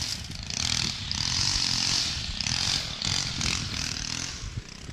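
An engine running steadily, with a rushing hiss over it.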